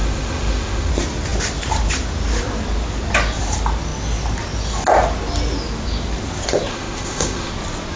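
Dog chewing an apple: scattered short crunches and clicks of teeth on the fruit, the loudest one about four and a half seconds in.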